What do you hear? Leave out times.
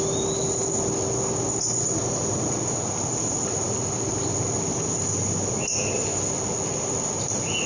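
Insects calling in chorus.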